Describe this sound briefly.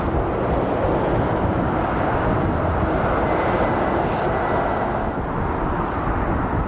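Steady traffic noise from lorries and cars passing on a dual carriageway.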